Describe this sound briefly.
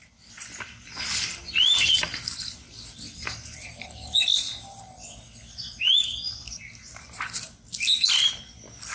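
Scattered short bird chirps mixed with brushing, crunching footsteps through grass and leafy plants.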